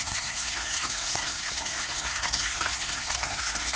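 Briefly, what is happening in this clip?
Water running and splashing steadily into a koi pond.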